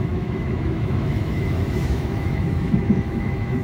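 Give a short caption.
Queensland Rail SMU 260 electric multiple-unit train running at speed, heard from inside the carriage: a steady low rumble of wheels on track with humming tones over it, and a few short clicks along the way.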